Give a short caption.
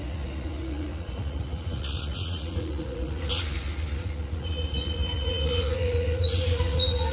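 Amtrak Superliner passenger cars rolling past with a steady low rumble.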